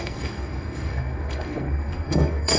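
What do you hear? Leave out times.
Light handling noises as items, likely a book, are moved and shown, over a steady low hum.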